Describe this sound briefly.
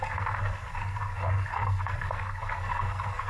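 Water gurgling and trickling steadily along the hull of a kayak moving over calm sea water, with a low rumble underneath.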